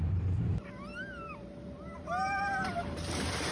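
A low rumble that cuts off about half a second in, followed by two short high-pitched calls, each rising and then falling in pitch, about a second apart, over a faint steady hum.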